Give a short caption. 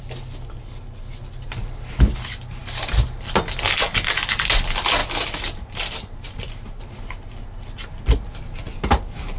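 Trading cards and a foil pack wrapper handled by hand: cards sliding against each other and the wrapper crinkling, in several spells of rustling with a few sharp taps between.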